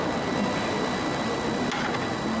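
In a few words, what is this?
ambient noise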